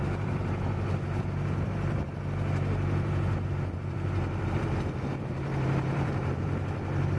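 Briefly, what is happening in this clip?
Small passenger boat's engine running steadily with a low hum, over water rushing along the hull.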